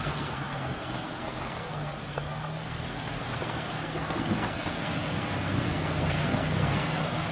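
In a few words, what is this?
car engine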